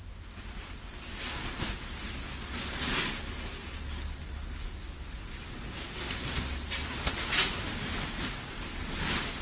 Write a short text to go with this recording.
bauplane an renovierter häuserfassade im wind, nachmittags, soundmap nrw: social ambiences, topographic field recordings